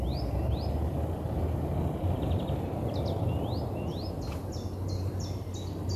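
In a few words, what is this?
songbird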